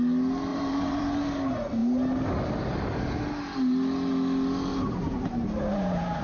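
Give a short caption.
Nissan 180SX's turbocharged engine heard from inside the cabin while drifting, held high in the revs with tyres squealing.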